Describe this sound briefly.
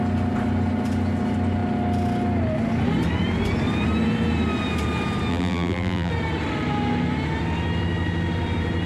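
City bus engine and drivetrain.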